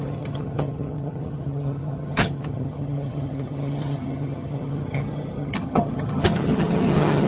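Steady low background hum with a few sharp clicks and knocks from hands handling the small truck cab's plastic interior trim, the loudest about two seconds in and two close together about five and a half seconds in.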